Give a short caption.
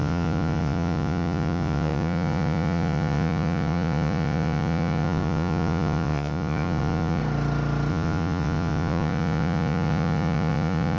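Single-cylinder gas engine of a Champion 27-ton log splitter running steadily at working speed. Its tone shifts several times as the hydraulic ram is loaded while splitting a log round.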